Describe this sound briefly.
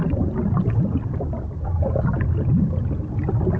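Sea water heard through a submerged action camera: a dull, muffled churning and gurgling, with the high sounds cut away.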